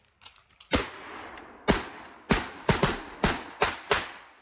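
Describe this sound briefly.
Gunshots from an AK-pattern Draco pistol fitted with a binary trigger. There are about ten sharp shots.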